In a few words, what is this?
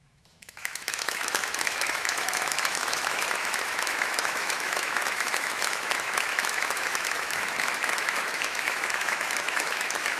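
applause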